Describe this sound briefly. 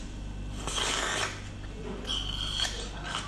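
Close-up eating sounds of a bamboo shoot.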